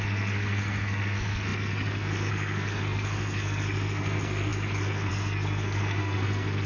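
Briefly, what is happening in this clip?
A Mahindra Arjun 605 DI MS tractor's four-cylinder diesel engine running at a steady, even speed, heard from the driver's seat as the tractor pulls a tillage implement through the field.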